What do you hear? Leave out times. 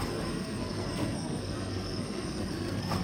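Gas burner flame roaring steadily under skewered fish, with a few faint knife taps on a plastic cutting board.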